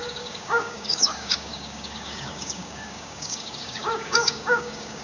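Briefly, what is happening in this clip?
Wild birds calling faintly.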